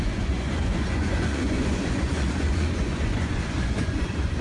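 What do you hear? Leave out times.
Freight cars of a BNSF manifest train rolling steadily past close by: steel wheels on rail, with a constant clickety-clack of wheels over the rail.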